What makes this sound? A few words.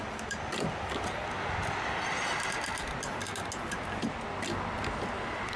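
hand tools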